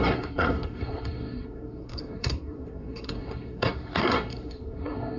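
A few scattered sharp clicks and knocks of small brass hose fittings and a metal gasket pick being handled and set down on a wooden table, the loudest knock about three and a half seconds in.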